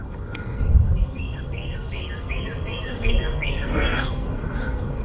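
A songbird singing a quick run of about eight repeated two-part notes, roughly three a second, starting about a second in and stopping near the end, over a steady low background noise.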